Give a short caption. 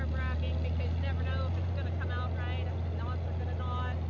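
Tractor engine running steadily under way while pulling a hay rake, a loud constant low hum.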